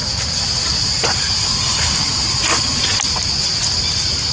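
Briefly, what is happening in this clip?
Steady high-pitched drone of insects over a low rumble, with a few scattered sharp clicks.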